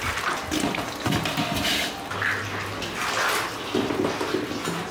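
Slotted metal skimmer lifting cooked pork-skin rolls out of a wok of hot water: water splashing and dripping back into the wok, with irregular clinks of metal against the wok.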